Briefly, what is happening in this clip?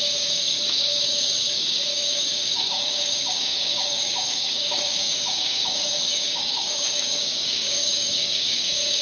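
Daytime tropical rainforest insect chorus.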